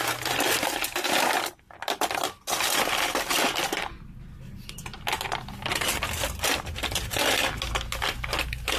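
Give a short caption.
Clam shells clattering and grinding against one another and against a metal bowl as a hand stirs through them, in repeated bursts with short pauses.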